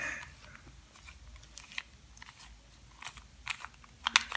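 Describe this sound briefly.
Plastic Rubik's cube being twisted by hand: quick, irregular clicks and crunchy rattles as its layers turn.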